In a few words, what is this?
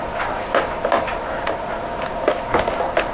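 object handling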